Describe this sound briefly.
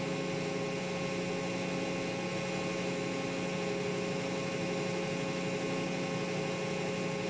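Metal lathe running steadily, turning a small tube stock with a cutting tool to size on the outside diameter; a steady motor hum with several fixed tones.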